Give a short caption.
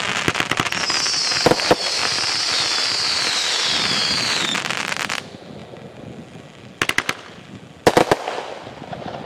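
Consumer firework going off.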